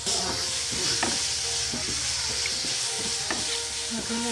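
Peeled shallots tipped into hot oil and fried spice powder in a frying pan start sizzling about a quarter second in, and a spatula stirs them, knocking against the pan a few times.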